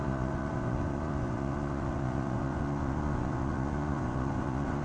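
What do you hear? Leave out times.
Yamaha XSR 125's single-cylinder four-stroke engine through its stock exhaust, heard from the rider's seat under way, with wind rumble.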